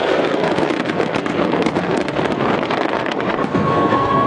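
Fireworks display going off in rapid succession: a dense barrage of bangs and crackling over a continuous hiss. A steady whistle joins about two and a half seconds in.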